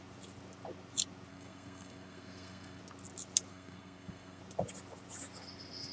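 A few faint, sharp clicks and light taps of a metal spatula and small tools against a glass work plate, spread a second or so apart, over near silence.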